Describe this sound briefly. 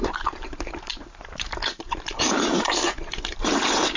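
Close-miked eating sounds: wet chewing, lip smacking and slurping of chicken head and enoki mushrooms in spicy chili sauce, with a few louder slurping surges now and then.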